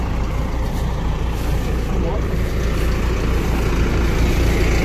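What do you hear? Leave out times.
Backhoe loader's diesel engine idling steadily in the background.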